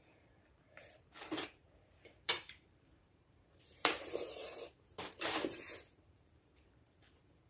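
Spicy noodles being slurped off a fork: a few short, hissy slurps. The loudest and longest, about a second, comes about three and a half seconds in, and another follows right after.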